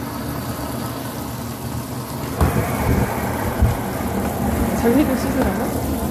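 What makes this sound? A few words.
water tap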